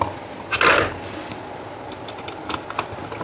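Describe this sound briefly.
Scattered light clicks and taps of work on a plastic modular switch plate: a screwdriver tightening a bell switch terminal screw onto a red wire, and fingers handling the wire and plate.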